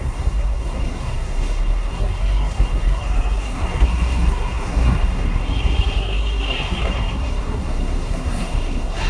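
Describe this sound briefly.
City traffic under an elevated road: a steady low rumble of engines and tyres.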